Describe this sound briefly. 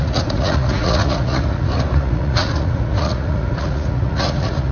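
Longboard truck squeaking and creaking in a rapid, irregular run of short strokes as the deck is rocked side to side under foot. The steel hanger of the Paris truck rubs against its polyurethane pivot cup, the usual cause of squeak in a new truck.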